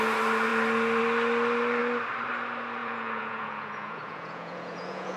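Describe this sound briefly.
Several cars driving past one after another on a race track, each engine note swelling as it nears and fading as it goes. Some engines rev up, their pitch rising as they accelerate out of the corner.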